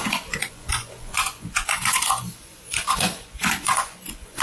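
Computer keyboard typing: quick, irregular keystrokes in short runs, several clicks a second.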